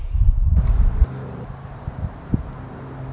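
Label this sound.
wind noise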